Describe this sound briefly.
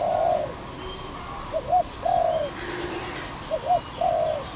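A dove cooing: short low coos repeated all through, often two or three close together. Faint high chirps of other small birds come in now and then.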